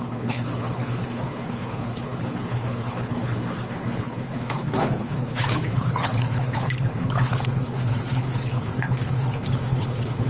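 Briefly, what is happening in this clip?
Water running or pouring over a steady low hum, with scattered clinks and knocks of kitchen work.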